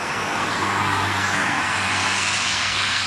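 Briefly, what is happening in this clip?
Airbus A330-300's jet engines at takeoff power as the airliner starts its takeoff roll, heard from a distance: a steady rushing noise with a faint low hum.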